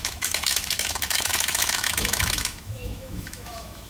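A paint dropper bottle being handled: a quick run of small plastic clicks and rattles for about two and a half seconds, then fainter sounds.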